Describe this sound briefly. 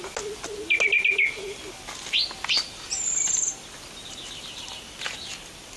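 Wild birds chirping and calling over and over: short high chirps, quick trills and whistled notes from several birds. A few sharp clicks sound in between.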